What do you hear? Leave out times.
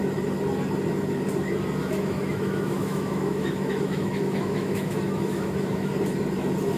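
Washing machine spin-drying: a steady, even mechanical hum, with a few light clicks and rustles of a plastic bag being handled.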